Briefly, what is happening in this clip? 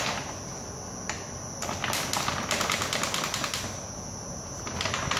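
Flour bag crinkling and rustling in three bouts as it is tipped and shaken to pour flour into a glass bowl.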